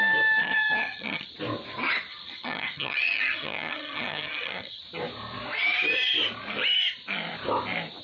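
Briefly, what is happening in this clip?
Three-day-old piglet squealing over and over while it is restrained and processed.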